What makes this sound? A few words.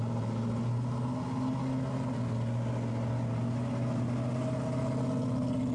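car engine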